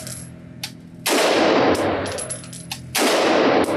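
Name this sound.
rifle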